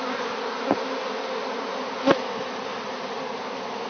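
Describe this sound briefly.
Steady hum of many honeybees at the entrance of a hive holding a newly hived swarm.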